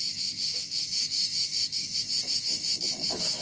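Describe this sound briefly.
Crickets chirping faintly: a steady, high, evenly pulsing trill.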